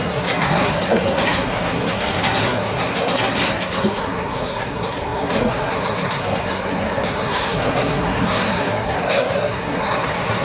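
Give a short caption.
Cabin noise of a moving Volvo 7000 low-floor city bus: a steady rumble of engine and road noise with knocks and rattles from the body and fittings, and a whine that slides up and down in pitch as the bus changes speed.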